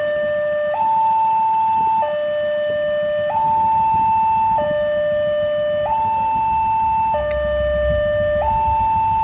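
Railway level-crossing warning alarm sounding its two-tone signal, a higher and a lower tone alternating, each held a little over a second, warning that a train is approaching. Underneath, the low rumble of a diesel locomotive grows louder from about seven seconds in.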